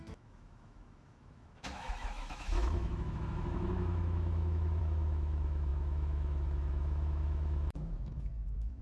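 Mercedes-Benz S55 AMG's supercharged 5.4-litre V8 cranked by the starter for about a second, catching with a brief rise in revs that settles into a steady idle at the exhaust tips. Near the end the sound changes abruptly to the engine running as the car drives off.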